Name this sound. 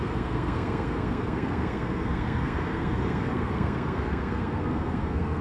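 traffic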